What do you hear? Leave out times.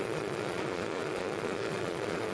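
Ice slurry generating and pumping plant running steadily.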